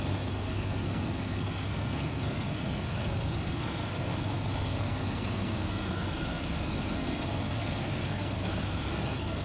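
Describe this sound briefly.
Approaching Norfolk Southern freight led by GE Dash 9-40CW diesel locomotives: a steady low rumble that grows as the train nears.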